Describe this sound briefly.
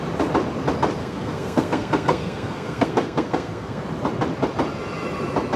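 A train running along the track: a steady rumble with a rapid, irregular run of wheel clicks and clacks over the rails.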